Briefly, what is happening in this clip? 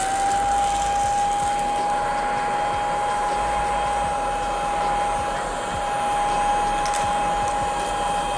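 Xiaomi Mi Vacuum Cleaner Light handheld vacuum running: the motor spins up to a steady whine.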